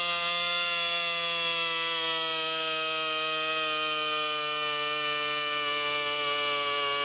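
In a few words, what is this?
air tool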